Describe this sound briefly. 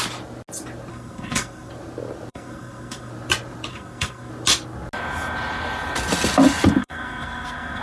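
Plastic CD jewel cases handled by hand.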